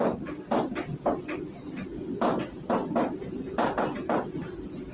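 Chalk writing on a blackboard: an irregular run of short, sharp chalk strokes and taps.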